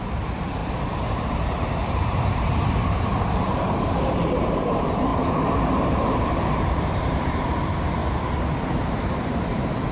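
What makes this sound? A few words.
streetcar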